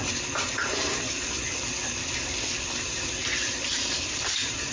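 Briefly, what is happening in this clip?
Curry masala sizzling and simmering in a stainless steel stockpot, a steady gentle hiss, with a few light clicks and knocks scattered through it.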